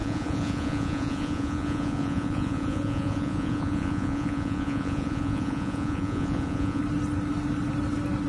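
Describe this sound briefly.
A steady mechanical drone with a constant low hum and a fainter higher tone, unchanging throughout.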